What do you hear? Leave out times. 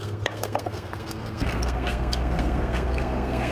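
Forks and fingers clinking and scraping on ceramic plates as two people pick at and eat singju salad.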